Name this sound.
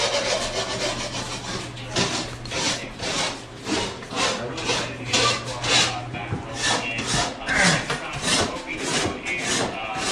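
rubbing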